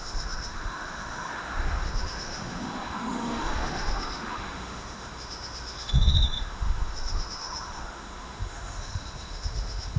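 Insect chirping in short trains of rapid pulses that repeat every second or so, over a steady hiss. A low thump comes about six seconds in.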